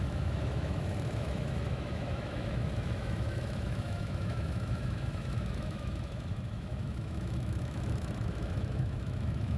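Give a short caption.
Steady wind rush and engine rumble of a motorcycle riding at road speed, heard from the bike itself.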